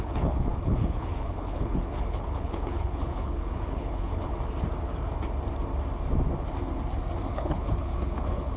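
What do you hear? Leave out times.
Steady low rumble and wind noise on the open deck of a cargo ship under way.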